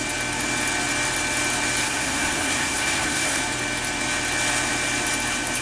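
Split-system heat pump outdoor unit running steadily, its compressor and fan giving a constant hum with a steady high whine, as the liquid-line service valve is closed to pump the R22 refrigerant down into the unit. A light click near the end.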